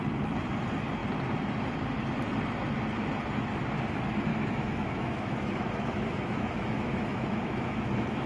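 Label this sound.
machine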